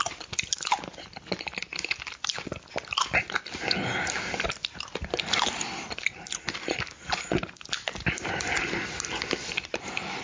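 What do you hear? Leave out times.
Close-miked mouth sounds of eating spoonfuls of mango quark dessert with coconut flakes: chewing with a steady stream of small wet smacks and clicks.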